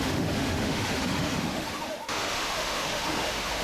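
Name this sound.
siren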